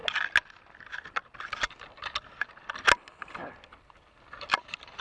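Dry, twiggy scrub branches crackling and snapping as a hand and arm push into a dense bush, an irregular run of sharp cracks and rustles with the loudest snap about two and a half seconds in.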